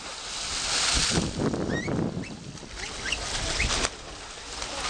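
A person diving into the sea from a boat's front platform: a rushing splash of water about a second in, followed by a few short, high, rising calls.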